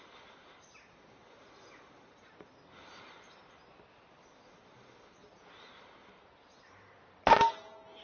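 A single shot from a Daystate Delta Wolf PCP air rifle fired at a magpie, a sharp crack with a brief ring, about three-quarters of the way through; a few softer sounds follow over the next second. Before the shot only a faint, even outdoor background.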